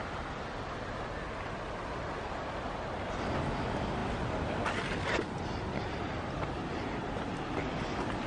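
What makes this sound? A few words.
river rapids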